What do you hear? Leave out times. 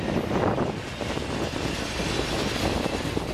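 Norfolk Southern intermodal freight cars, carrying double-stack containers and highway trailers, rolling past.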